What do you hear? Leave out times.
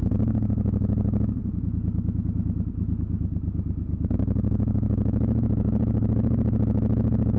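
Triumph Scrambler 1200 XC's parallel-twin engine running at low revs under light throttle as the motorcycle rolls slowly.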